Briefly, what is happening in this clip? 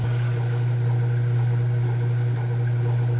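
A steady low hum with fainter steady higher tones, unchanging throughout.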